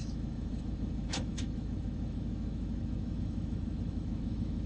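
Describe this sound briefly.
Steady low rumble of a van's engine heard from inside the cabin.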